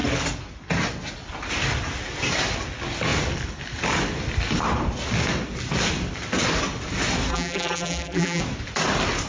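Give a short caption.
Footsteps scuffing and knocking irregularly over a debris-strewn hard floor in a small, echoing room.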